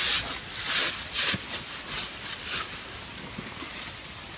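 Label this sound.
spruce boughs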